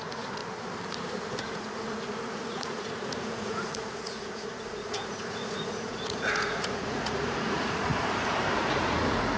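A crowd of honeybees buzzing steadily around the face of a wooden hive, with scattered faint ticks. The sound grows louder in the second half, and a low rumble joins near the end.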